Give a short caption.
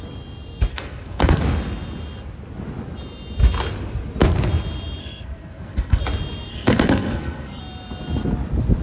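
Fireworks going off in irregular bangs and crackles, some much louder than others. In the first part a car alarm, set off by the noise, beeps in short repeated high pips.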